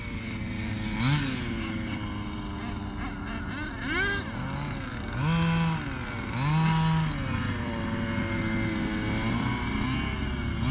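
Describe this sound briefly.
Losi DBXL K&N Edition RC buggy's 29cc two-stroke gas engine, freshly broken in, revving up and falling back again and again under bursts of throttle, its pitch climbing and dropping with each burst.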